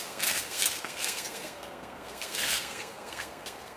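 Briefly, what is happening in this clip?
Footsteps crunching through dry leaf litter and brushing against undergrowth on a slope, a run of irregular crackles and rustles.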